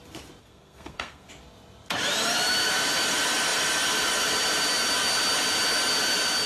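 Kenwood Pro 1500 electric meat grinder switched on about two seconds in: its motor whine rises as it spins up, then it runs steadily and loud while grinding raw chicken necks, gizzards and thigh meat, and it stops near the end. Before it starts there are a few light clicks of handling.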